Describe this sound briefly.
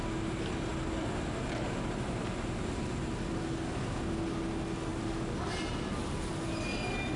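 Electric commuter train running on the rails, with a steady rumble and hum.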